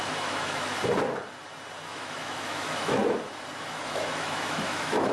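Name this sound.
plastic tubs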